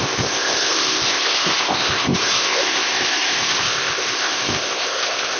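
Steady rush of water running down a water slide and spilling into a pool, with a single short knock about two seconds in.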